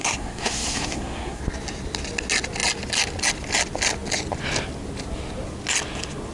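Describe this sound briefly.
Newspaper being cut into strips along a ruler's edge.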